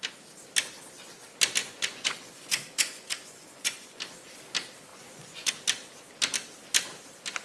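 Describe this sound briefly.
Chalk writing on a blackboard.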